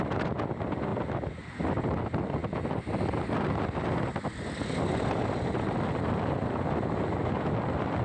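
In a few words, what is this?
wind noise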